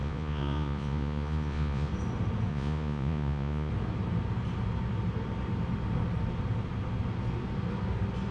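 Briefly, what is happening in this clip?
Steady low rumble of background room noise.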